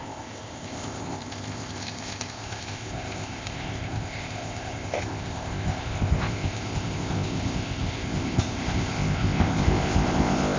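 High Speed Train (InterCity 125) arriving at the platform, its leading Class 43 diesel power car growing steadily louder as it approaches, with a low steady engine hum strengthening over the second half.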